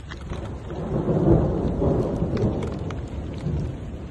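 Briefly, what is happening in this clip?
Steady rain.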